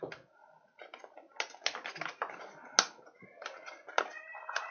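A sheet of paper being folded by hand into an origami ship: crisp rustling and crackling of the paper, with one sharp crack about three seconds in.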